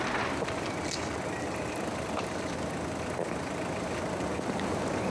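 Steady street background hum like distant traffic, with a few soft footsteps as someone takes some slow paces.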